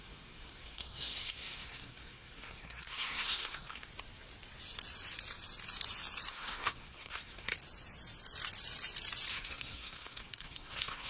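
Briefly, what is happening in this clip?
Thin peel-off film being lifted with tweezers and pulled away from smooth surfaces.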